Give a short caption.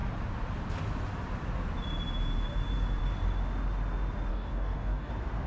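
Street traffic on a wide boulevard: a steady low rumble of cars passing.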